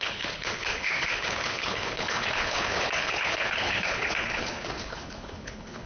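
Audience clapping: a brief round of applause that builds quickly, then thins and dies away about five seconds in.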